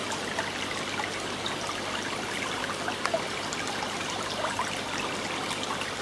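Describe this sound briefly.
Small forest brook trickling faintly over stones: a soft, steady water sound with light drips.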